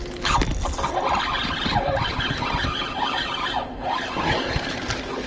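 A hooked bass being reeled in beside the boat. After a sharp sound about half a second in, the fishing reel winds with a warbling whir while the fish splashes at the surface. A faint, steady electric trolling-motor hum runs underneath.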